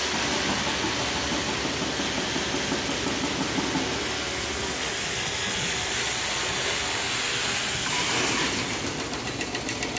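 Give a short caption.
Diesel engine of a SANY long-reach demolition excavator running steadily.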